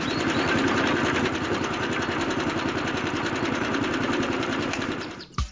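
Small electric motor of a homemade toy concrete mixer truck running steadily as it turns the plastic mixer drum. It starts abruptly as the rocker switch is flipped on and stops about five seconds in.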